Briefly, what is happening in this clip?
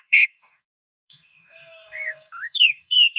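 Oriental magpie-robin singing in bursts of varied whistles mixed with harsh, clicking notes.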